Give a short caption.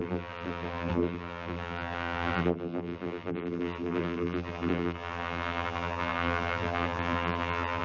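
International 250A tractor's D-239 four-cylinder diesel engine running steadily.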